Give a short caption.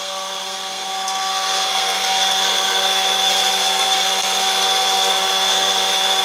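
CMC single-head screw capping machine running under power, a steady mechanical hum and whine with several held tones.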